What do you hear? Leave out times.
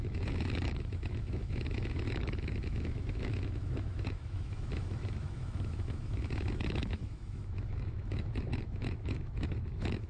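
Wind buffeting an action camera's microphone on a moving bike, a steady heavy rumble, with crackling and scraping from the ride over a rough dirt track.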